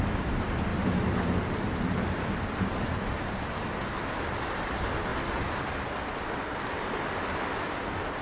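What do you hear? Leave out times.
Steady rain falling.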